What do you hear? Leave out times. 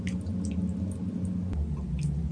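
Close-miked eating of beef bone soup with noodles: chewing with several loud, short mouth noises. Faint clicks of spoon and chopsticks against the bowl come through, over a steady low hum.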